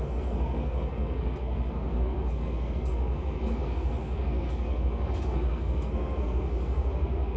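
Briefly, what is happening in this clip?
Odakyu 60000-series MSE express train running through a subway tunnel, heard from inside the passenger car: a steady, deep rumble of wheels on rail with a constant motor hum.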